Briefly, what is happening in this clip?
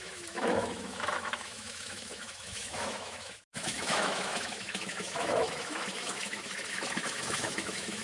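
Water running steadily.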